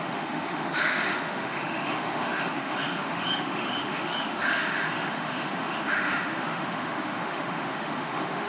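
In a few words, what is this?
crow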